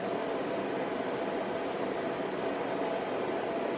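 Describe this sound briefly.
Film projector running: a steady mechanical whir with a constant whine, unchanging throughout.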